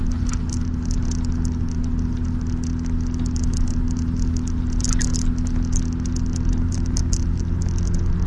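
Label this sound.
car engine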